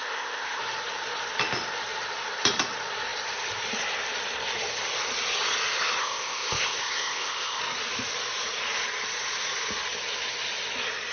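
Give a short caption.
Food frying in a pan, a steady sizzle, with a few sharp clicks from a utensil against the pan.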